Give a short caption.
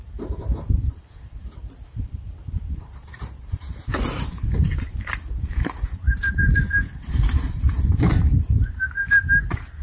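Knocks and rattles of a wire cattle-panel pen and a metal self-feeder being handled, mixed with footsteps in mud.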